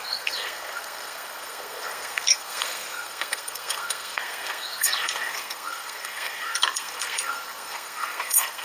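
Scattered light metallic clicks of a ring spanner being worked on the cover-plate nuts of an MTZ-80 tractor's gearbox, the sharpest click near the end, with birds chirping in the background.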